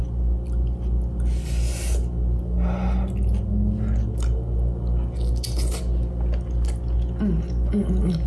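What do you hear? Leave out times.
Close mouth sounds of a person chewing a hot boiled potato from a seafood boil: wet chewing, clicks and lip smacks, with a few short hummed "mm"s of enjoyment, over a steady low hum.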